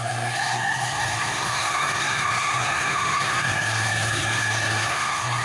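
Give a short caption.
Handi Quilter Fusion longarm quilting machine stitching a straight horizontal line in stitch-regulated precision mode.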